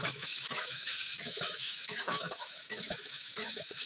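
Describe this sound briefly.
Chowmein noodles and vegetables sizzling in oil in a metal kadai while a metal spatula stirs and scrapes them: a steady frying hiss with frequent sharp clicks of the spatula on the pan.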